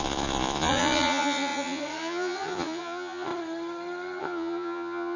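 Drag-racing motorcycle revving hard on the starting line, then launching about half a second in and accelerating away down the strip. Its engine note climbs, broken by four quick gear shifts about a second apart, on a nice clean run.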